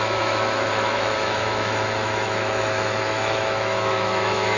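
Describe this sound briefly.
Remote-controlled crop-spraying helicopter flying low over the fields: a steady engine note with rotor hum.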